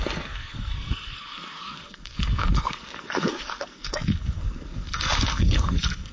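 Water splashing and sloshing in irregular bursts as a large pike thrashes at the surface while being landed.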